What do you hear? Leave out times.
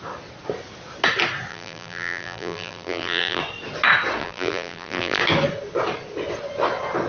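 Maize-flour dough being rolled out and patted by hand with a rolling pin on a rolling board.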